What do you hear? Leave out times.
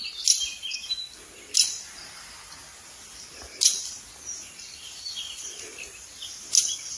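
A Colt Single Action Army revolver being handled.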